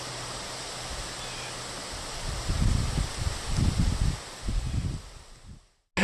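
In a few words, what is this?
wind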